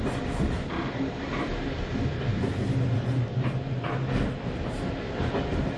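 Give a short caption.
Passenger train running at speed, heard from inside the coach: a steady rumble of wheels on rails with scattered clicks and knocks.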